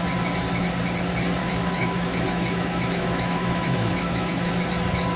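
Insects chirping: a quick, irregular series of short, high chirps, several a second, over a faint steady hum.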